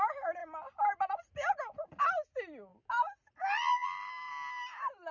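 A woman's wordless, emotional vocalising, then one long high-pitched squeal lasting about a second and a half, starting about three and a half seconds in.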